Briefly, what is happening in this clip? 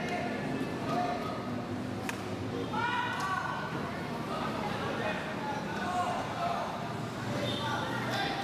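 Spectators and cornermen shouting and calling out throughout a kickboxing bout, with occasional sharp thuds.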